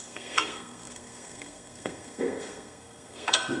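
Engine stand's rotating head turning a bare V8 short block over: a handful of separate metallic clinks and clunks from the stand and block.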